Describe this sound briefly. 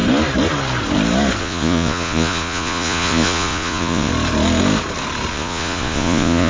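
Beta RR enduro motorcycle engine being ridden hard over rough muddy ground, its revs rising and falling over and over as the throttle is worked.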